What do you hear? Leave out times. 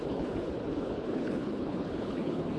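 Ocean surf washing in over shallow sand, with wind on the microphone.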